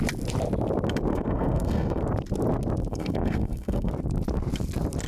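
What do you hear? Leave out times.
Footsteps crunching on loose limestone gravel and stones, a dense run of sharp clicks and scrapes over a heavy low rumble on the microphone.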